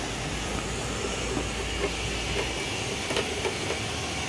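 Steady low rumble and hiss of background noise, with a few faint clicks about three and a half seconds in from a screwdriver prying at the metal case of a CNC controller.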